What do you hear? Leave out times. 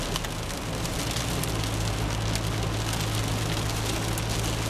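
Inside a car driving on a rain-wet highway: a steady low engine and road hum under a constant hiss of rain and tyre spray.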